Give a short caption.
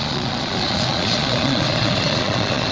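Single-car DB Regio diesel railcar running past the platform, its engine rumbling steadily as it moves off.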